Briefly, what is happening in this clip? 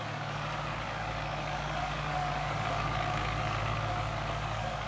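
Tractor engine running while the tractor drives and turns, revving up and easing off several times.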